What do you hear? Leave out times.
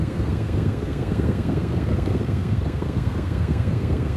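Steady low rushing noise of moving air buffeting the microphone.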